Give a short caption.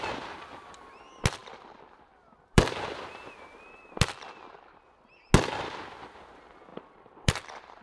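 Consumer firework cakes going off.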